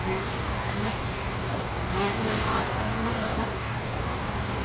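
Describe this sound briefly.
Carniolan honey bees buzzing as they fly in and out of a hive entrance, several faint passing buzzes whose pitch wavers as the bees come and go.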